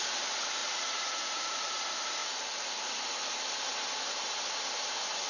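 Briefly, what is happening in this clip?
Belt grinder running, its abrasive belt grinding a steel piece held against it: a loud, steady hiss with a faint steady whine.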